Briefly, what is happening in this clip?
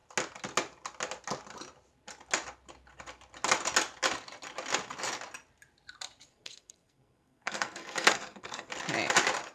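Small clear plastic drill jars clicking and clattering against one another and the plastic storage case as they are fitted back into rows by hand, in runs of quick clicks with brief pauses.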